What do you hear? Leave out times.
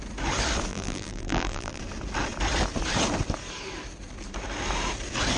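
Traxxas 1/16 Mini E-Revo RC truck driving over coarse asphalt, heard from a camera riding on the truck: loud rolling tyre and drivetrain noise that rises and falls in repeated surges.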